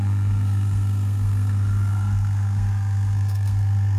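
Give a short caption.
Lavazza A Modo Mio capsule espresso machine's vibratory pump buzzing steadily as it pushes water through a capsule.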